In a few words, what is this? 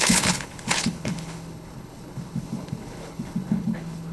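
card pack wrapper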